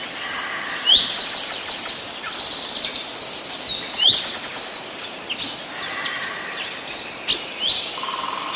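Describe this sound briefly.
Several birds chirping and calling over and over in short, high chirps.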